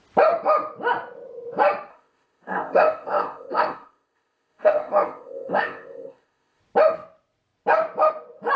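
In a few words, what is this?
dog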